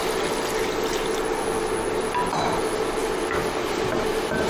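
Braised pork simmering in water in a stainless steel wok, a soft steady bubbling hiss with a faint steady hum under it. A few clinks and knocks of kitchen utensils break in, the sharpest about halfway through, with lighter ones near the end.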